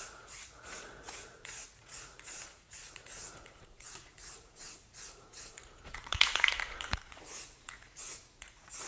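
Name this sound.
spray can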